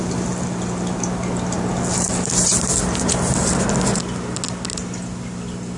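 A soft swell of rustling with a cluster of sharp crackling clicks between about two and five seconds in, over a steady low hum.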